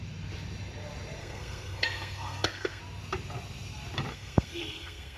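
Wooden board knocking and scraping on a mitre saw's table while it is set against the fence: a string of about six sharp clacks through the second half.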